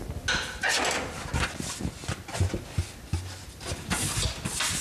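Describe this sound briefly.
Thin aluminum sheet being bent in a hand-operated sheet-metal brake and handled: irregular clanks, knocks and rattles.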